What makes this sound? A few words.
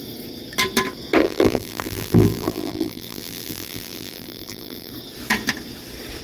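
raccoon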